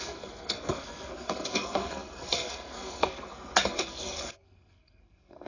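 Jaggery melting in water in a steel pot, boiling and bubbling, with a utensil clinking sharply against the metal pot many times as it is stirred. The sound cuts off suddenly about four and a half seconds in.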